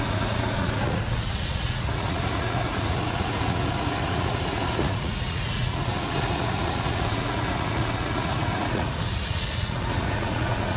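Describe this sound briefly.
Shotcrete rig's engine-driven concrete pump running steadily.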